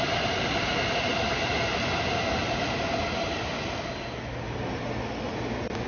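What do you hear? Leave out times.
A train passing: a steady rumble of wheels on rail with a faint whining tone.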